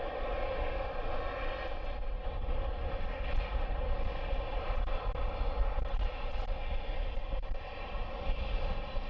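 The Boeing 787-9's two GE GEnx turbofan engines running at taxi power as the airliner taxis. They make a steady jet whine of several held tones over a low rumble.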